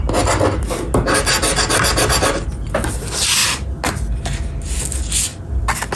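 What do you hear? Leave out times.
A coin scraping the coating off a paper Ohio Lottery Hot 7's scratch-off ticket, in quick runs of short rasping strokes with brief pauses and a few sharp clicks.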